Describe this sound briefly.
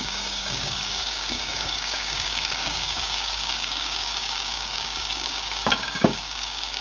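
Sliced onions sizzling in hot melted butter in a saucepan: a steady frying hiss, with a few short sharp clicks along the way.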